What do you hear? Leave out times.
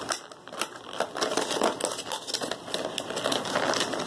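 Plastic and cardboard retail packaging crinkling as it is handled and picked open by hand, with irregular sharp clicks and crackles.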